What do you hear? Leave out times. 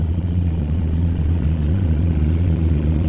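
Harley-Davidson Road King's V-twin engine running steadily while riding at road speed, with other motorcycles in the group close by.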